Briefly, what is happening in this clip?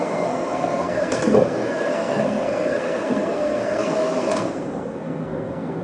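Electric hand mixer running steadily with a motor hum, its beaters working ground nuts into thick chocolate cake batter.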